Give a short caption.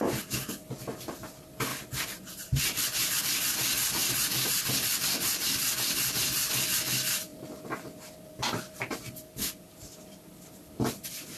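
Irregular knocks and taps of hand work.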